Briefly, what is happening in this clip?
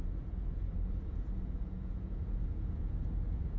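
Steady low rumble of a car driving along at road speed, heard from inside the cabin: engine and tyre noise.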